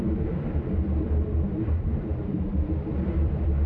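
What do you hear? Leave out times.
Side-by-side UTV engine running steadily as the machine drives slowly along, its note holding even with only slight dips.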